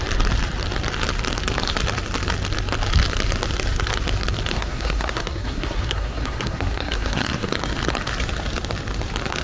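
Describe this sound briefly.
Steady rain falling, with many separate drops ticking close by and a low rumble underneath.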